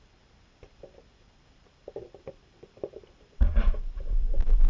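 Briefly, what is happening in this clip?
Handling noise on a GoPro in its waterproof housing.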